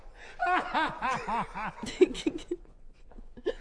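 A woman laughing: a quick run of 'ha' bursts, about four a second, lasting just over a second, then dying away into a few faint short sounds.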